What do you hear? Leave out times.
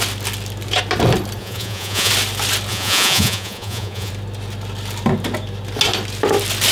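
Plastic packaging crinkling and rustling as parts are unwrapped and pulled out of a cardboard box, with a few sharp knocks as pieces are handled or set down.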